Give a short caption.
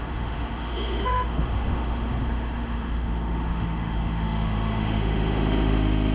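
Road traffic passing close by.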